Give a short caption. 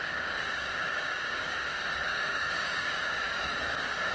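Yamaha WR125R single-cylinder motorcycle cruising steadily on the road. Its engine drone is mixed with a constant rush of wind and road noise at the bike-mounted camera, growing slightly louder over the stretch.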